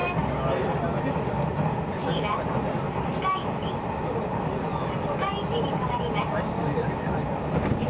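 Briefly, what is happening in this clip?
A train running along the track, heard from inside the carriage as a steady low rumble, with people talking over it throughout.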